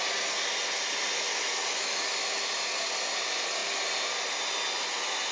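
Handheld vacuum cleaner switching on and running steadily, a motor whine over the rush of air, its nozzle held to the clump crusher of an espresso grinder to suck off coffee buildup.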